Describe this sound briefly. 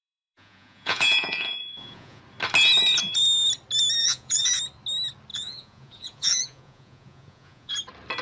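A house mouse squeaking in a run of short, high chirps.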